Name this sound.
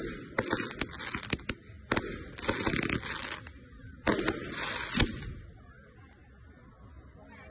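fireworks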